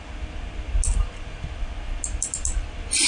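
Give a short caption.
Computer mouse buttons clicking at irregular intervals, many sharp short clicks with a few louder ones, over a faint steady hum.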